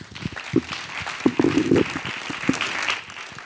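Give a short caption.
An audience applauding in a large auditorium.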